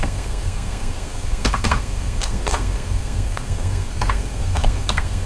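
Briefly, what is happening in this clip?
Computer keyboard being typed on slowly.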